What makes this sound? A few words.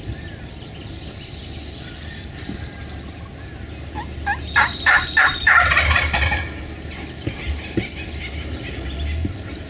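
turkey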